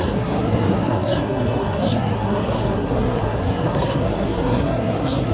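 Steady wash of Pacific surf rolling onto a sandy beach, with short high chirps that fall in pitch, repeating every half second or so.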